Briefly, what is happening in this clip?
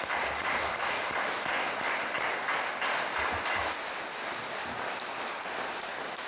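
A small group of people applauding.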